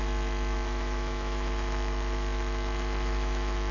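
Steady electrical mains hum: a low, unchanging hum with a thin buzz of evenly spaced overtones above it.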